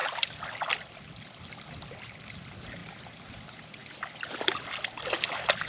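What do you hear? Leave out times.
Stream water trickling, with scattered short splashes and knocks.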